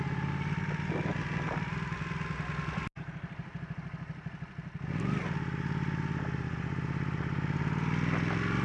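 Sport motorcycle engine running at low speed, picked up by a mic on the bike, with a sudden brief dropout about two and a half seconds in and a quieter stretch after it. Near the end the engine note rises as the bike picks up speed.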